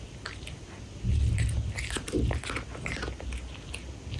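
A cat biting and chewing blades of cat grass: faint, crisp crunches and clicks, busiest between about one and three seconds in.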